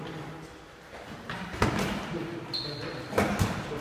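Boxing gloves smacking in a sparring combination drill: a sharp hit about two seconds in and two quick hits near the end, with a short sneaker squeak on the wooden floor between them, echoing in a large hall.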